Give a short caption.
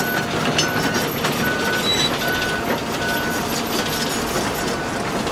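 Diesel earthmoving machinery, an excavator and dump trucks, running steadily, with a back-up alarm beeping at an even pace throughout and a few faint knocks.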